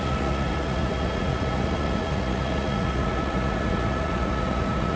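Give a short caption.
Aircraft engine running steadily, heard from on board: a loud, even drone with a few steady whining tones above a low rumble.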